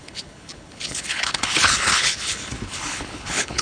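Paper rustling as a page of a paperback book is turned by hand, starting about a second in and lasting a couple of seconds.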